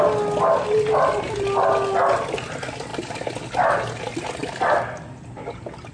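Tap water running into a plastic basin, with a puppy giving a string of short yelps and whimpers as it is bathed. The running water stops about five seconds in.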